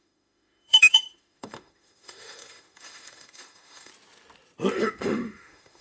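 A sharp, ringing triple clack about a second in, then faint rustling, then a man clearing his throat near the end.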